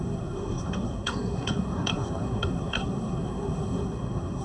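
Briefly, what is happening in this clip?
Steady low electrical hum.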